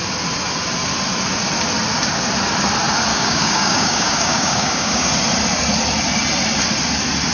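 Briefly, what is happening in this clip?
A motor vehicle passing.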